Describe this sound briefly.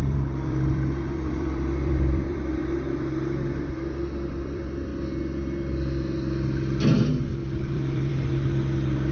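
John Deere 1025R subcompact tractor's three-cylinder diesel engine running steadily, with two short metallic knocks.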